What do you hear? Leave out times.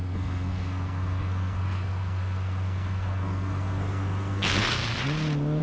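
Honda Civic hatchback engine and exhaust, heard from outside the moving car.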